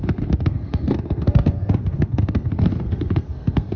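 Aerial fireworks shells bursting in a dense, unbroken barrage, with many sharp bangs and crackles every second over a low rumble.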